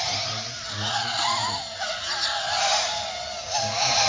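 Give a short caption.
Racing quadcopters' motors and propellers whining, their pitch wavering up and down as the pilots work the throttle.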